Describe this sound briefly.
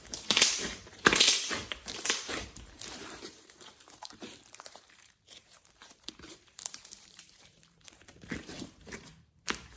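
Hands squeezing, pressing and stretching a large mass of orange slime mixed with clay: dense runs of small wet crackles and pops. They come in three stretches with short silent breaks between them.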